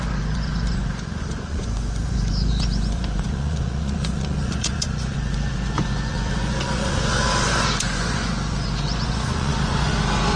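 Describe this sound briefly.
Street traffic.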